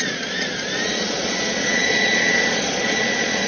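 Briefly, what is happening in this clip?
Battery-powered leaf blower running at full speed, a rush of air with a steady high whine.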